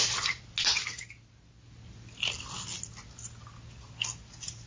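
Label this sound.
slime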